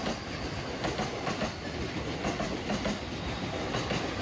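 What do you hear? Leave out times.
Train wheels clicking over rail joints on the JR Utsunomiya Line, in a dense run of clicks.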